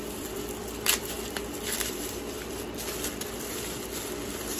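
Plastic bubble wrap being unwrapped by hand from a small oil bottle: a few soft crinkles and crackles, the clearest about a second in, over a steady low hum in the room.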